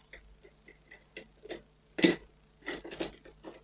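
Paintbrushes being picked through to choose a new brush: irregular light clicks and taps of the brush handles against each other and their holder, with one louder knock about halfway through.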